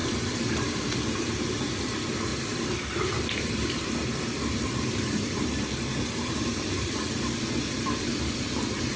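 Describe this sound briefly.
Water running steadily from a tap into a sink.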